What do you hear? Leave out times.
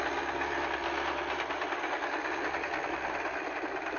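Massey Ferguson tractor's diesel engine running steadily as the tracked tractor works a flooded paddy with a rotary tiller.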